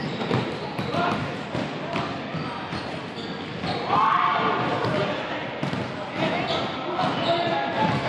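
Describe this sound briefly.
Basketballs bouncing on a hardwood gym floor, with players' shouts and chatter echoing in a large hall.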